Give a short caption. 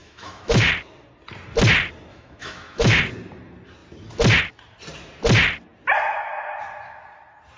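Tiger cub snarling and spitting at a puppy: about a dozen sharp, loud bursts at irregular intervals.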